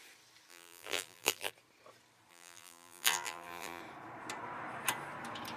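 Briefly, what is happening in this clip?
Hand ratchet clicking as a socket turns a bolt on a car's front suspension, in runs of quick clicks with metal taps and knocks.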